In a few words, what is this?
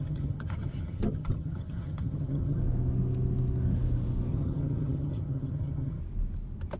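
car engine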